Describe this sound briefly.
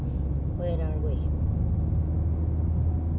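Inside a moving car's cabin.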